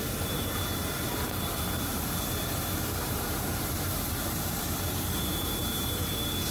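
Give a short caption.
Steady hiss and rumble of a standing train, with the DT668 steam locomotive venting steam low at its front.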